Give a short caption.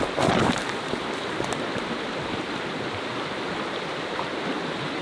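Steady rushing of a fast mountain creek running high with snowmelt.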